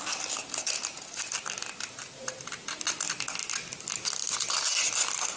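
Folded paper pieces being handled and slotted together into a cube, giving light, irregular rustling and crinkling that grows a little louder near the end.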